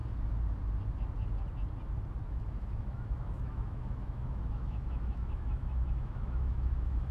The Car Park Mere, Mere Ln, Scarborough, United Kingdom - The Mere ... daylight breaks ...
The Mere ... daylight breaks ... groups of canada and greylag geese take to the air ... bird calls and wing beats also from ... mute swan ... moorhen ... mallard ... grey heron ... black-headed gull ... blackbird ... magpie ... crow ... mandarin duck ... wren ... redwing ... chaffinch ... dunnock ... wood pigeon ... domesticated goose ... lavaliers clipped to sandwich box ... plenty of noise from the morning commute ...